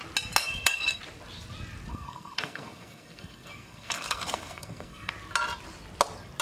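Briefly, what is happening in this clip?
Chicken pieces frying and sizzling in a nonstick wok while a metal spatula stirs them, scraping and knocking against the pan.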